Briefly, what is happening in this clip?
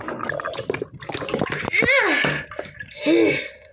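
Toys being moved through water in a plastic tub: splashing and sloshing, with many small knocks against the plastic.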